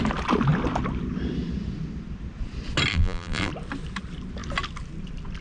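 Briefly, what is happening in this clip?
A hooked common carp splashing at the surface as it is played in and netted. There are scattered small splashes early on.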